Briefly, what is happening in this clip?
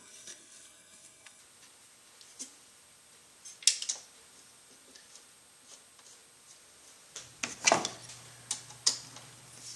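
Hand tools and bolts clinking against the aluminium intake side of a Volvo 2.4T engine as retaining bolts are started and a ratchet on an extension is fitted: scattered light metallic clicks.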